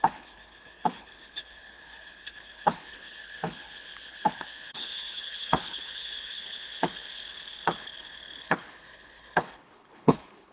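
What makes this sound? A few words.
chopping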